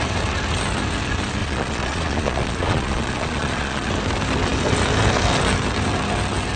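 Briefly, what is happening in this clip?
Motorcycle engine running as the bike cruises at a steady speed, heard from the rider's seat with road and wind noise rushing over the microphone.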